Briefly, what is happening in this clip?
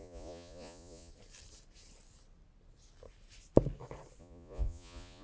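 Gloved hands handling an iPhone 12 in its white cardboard box tray.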